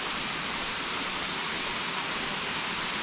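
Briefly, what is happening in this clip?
Waterfall rushing: a steady, dense roar of falling water.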